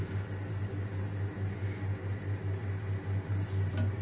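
A steady low mechanical hum that pulses quickly, with one light click about four seconds in.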